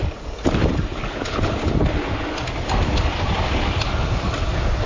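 Enduro dirt bike being ridden over a rough trail: its engine running under heavy wind buffeting on the microphone, with a sharp knock from the bike a little under a second in.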